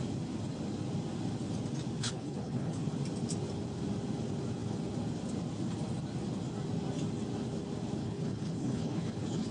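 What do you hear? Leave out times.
Steady cabin drone of an Airbus A320-232 airliner in descent, heard from a window seat behind the wing: engine noise and rushing airflow.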